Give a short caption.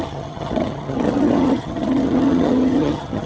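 Dirt bike engine being ridden hard, revving up and dropping back over and over as the rider works the throttle and shifts gears.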